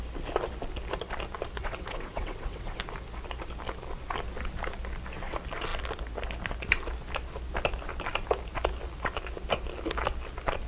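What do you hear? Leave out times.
Close-miked chewing of a Burger King Monster Whopper: a steady run of small wet mouth clicks and soft crunches.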